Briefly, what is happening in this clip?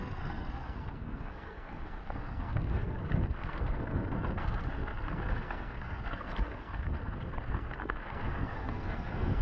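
Mountain bike riding fast down a dirt forest trail: tyres running over dirt and roots, the bike rattling and knocking over bumps, and wind buffeting the microphone.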